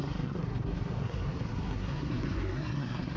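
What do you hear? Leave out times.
Street traffic: motor vehicles running close by in a steady din.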